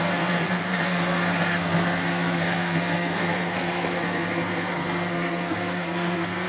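Electric mixer grinder (mixie) motor running at a steady speed, its stainless-steel jar blending banana, milk and ice cream into a milkshake: an even motor hum under a whirring, rushing noise.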